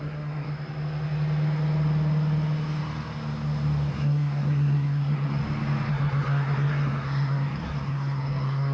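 Urban background noise dominated by a steady low engine drone with a rumble underneath. A broader rush swells and fades over a few seconds about halfway through, like a vehicle going by. A faint high whine sits steadily above it all.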